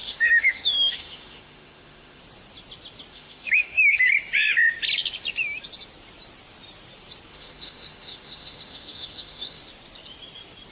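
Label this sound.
songbird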